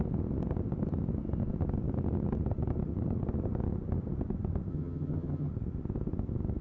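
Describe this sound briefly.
Ares I-X's solid rocket motor heard from the ground in flight: a steady low rumble with scattered crackling.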